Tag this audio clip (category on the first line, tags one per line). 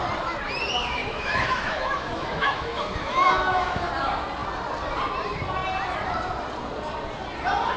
Soundscapes > Urban
children
playground
kidsplaying
schoolyard